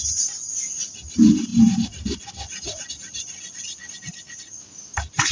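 A colouring pencil or crayon rubbing and scratching on paper as a picture is coloured in, faint, with two soft low thuds about a second in and a few light clicks near the end.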